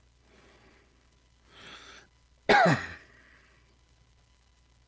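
A man's single loud cough, with pitch falling as it fades, preceded by a breath in.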